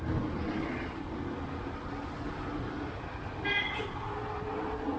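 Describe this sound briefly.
Motorcycle riding along a highway: steady engine, tyre and wind noise.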